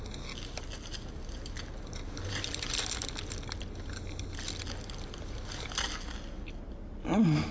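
Aluminium foil crinkling as foil-wrapped food is unwrapped and handled, loudest about two and a half seconds in, with chewing. Near the end, one short, loud, contented voiced sigh.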